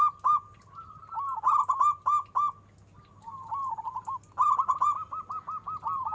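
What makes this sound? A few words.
zebra dove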